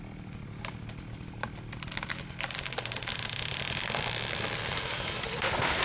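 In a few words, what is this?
falling tree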